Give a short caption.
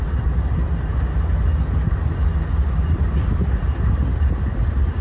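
Norfolk Southern diesel-electric locomotives running as they roll slowly past during switching.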